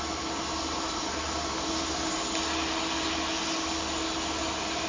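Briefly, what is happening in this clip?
Steady drone of an electric blower fan, with a strong even hum.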